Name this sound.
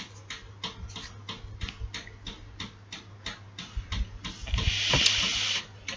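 ticking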